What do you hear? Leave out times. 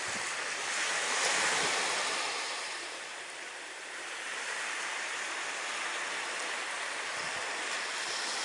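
Small waves breaking and washing up the beach.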